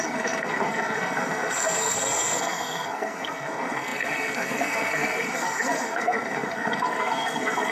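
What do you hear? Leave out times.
Underwater sound picked up through a camera housing: scuba divers' exhaled bubbles rushing past and regulator breathing, over a steady crackling water noise.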